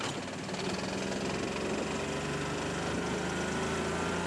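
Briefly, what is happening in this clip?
Small engine of a golf-style work cart running while it drives.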